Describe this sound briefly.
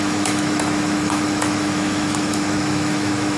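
Steady mechanical hum like a small fan.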